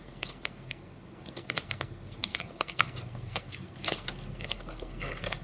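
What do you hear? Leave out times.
Newspaper crackling and rustling faintly in many short crisp bursts as a strip is rolled tightly around a thin stick into a paper tube.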